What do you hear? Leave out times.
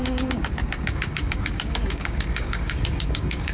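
Boat engine idling.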